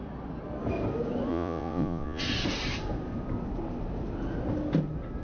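Bobsled roller coaster car running along its trough: a steady rumble of the wheels on the track, with a short loud hiss about two and a half seconds in.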